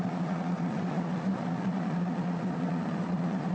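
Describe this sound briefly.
Steady cabin noise of an airliner in flight, heard from inside the passenger cabin: engine and airflow noise with a strong, even low hum.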